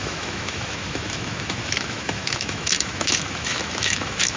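Pork belly and a sausage sizzling on a wire grill over a wood fire's embers: a steady hiss with sharp crackling pops that come more often from about two seconds in.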